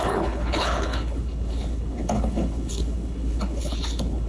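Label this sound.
cardboard box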